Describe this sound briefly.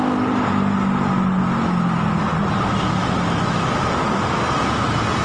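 Steady road traffic on a multi-lane highway, with cars and motorcycles passing continuously.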